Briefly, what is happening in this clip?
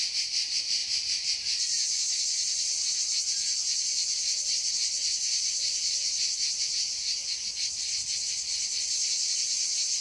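Loud, continuous insect chorus: a dense, high shrill buzz pulsing very rapidly.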